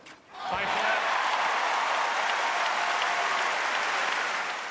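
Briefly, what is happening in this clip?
Tennis balls struck by rackets and bouncing on a grass court, a series of sharp pops.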